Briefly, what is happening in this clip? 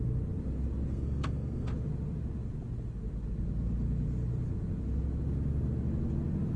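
Scania R500 truck's 13-litre straight-six diesel pulling under a load of about 25 tonnes, heard from inside the cab as the truck accelerates: a steady low rumble.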